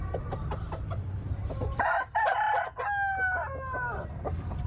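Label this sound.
rooster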